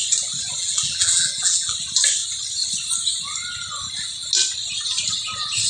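Hands and legs working through shallow muddy pond water and mud: small splashes, drips and squelches, with one sharp wet slap just before four and a half seconds in, over a steady high-pitched drone in the background.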